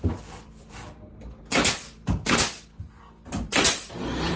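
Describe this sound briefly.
Pneumatic nailer firing nails into wooden ceiling boards: a series of sharp, irregular shots.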